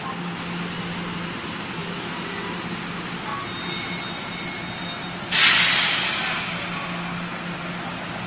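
Sudden loud burst of compressed-air hiss from a standing electric express train's air system, fading away over about a second, over the steady low hum of trains idling at the platform.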